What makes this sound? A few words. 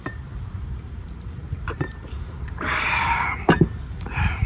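glass mug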